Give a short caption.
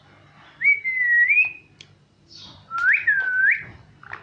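Indian ringneck parakeet whistling several short, clear notes that dip and rise in pitch.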